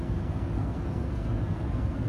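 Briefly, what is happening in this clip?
Steady engine and road noise inside a moving van.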